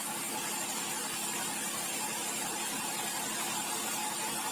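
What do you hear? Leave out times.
Sawmill band saw machinery running steadily with a hum of several steady tones.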